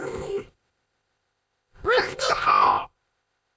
Sound effects > Human sounds and actions
Leidende Schreie Normal
A few screams from me for our torture scene in an Horrormaze.
fear, horror, pain, painfull, scream, screaming